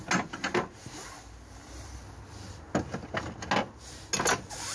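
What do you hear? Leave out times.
Irregular metallic clinks, knocks and rustling from hands and tools working down inside a car's engine bay during a starter motor replacement.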